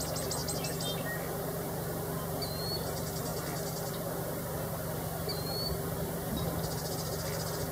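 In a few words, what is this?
bird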